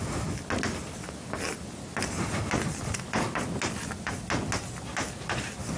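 Chalk writing on a blackboard: an irregular run of sharp taps, several a second, with short scratches as the chalk strikes and strokes across the board.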